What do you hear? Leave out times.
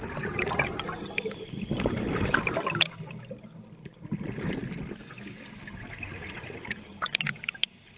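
Underwater sound of a scuba diver's regulator breathing.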